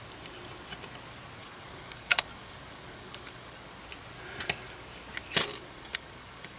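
Sparse small clicks and taps of plastic and metal parts being handled inside a Samsung WB350F compact camera as flex cables are worked into their connectors; a double click about two and a half seconds in and the loudest tap about five and a half seconds in.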